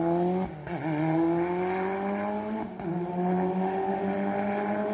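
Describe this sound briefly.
Race car engine accelerating hard through the gears.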